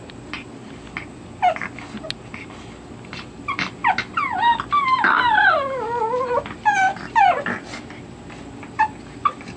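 Pug puppy whimpering and whining in short falling cries while chewing a toy, the longest a drawn-out whine falling in pitch in the middle, with faint taps and clicks between.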